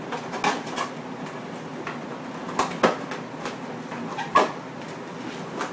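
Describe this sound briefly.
Scattered light clicks and knocks from a metal serving tray being handled, irregular.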